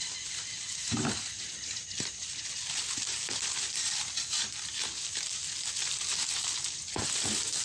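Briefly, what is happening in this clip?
Metal digging bar prying into hard, dry soil around a cassava root, with dirt crackling and crumbling and scattered small knocks.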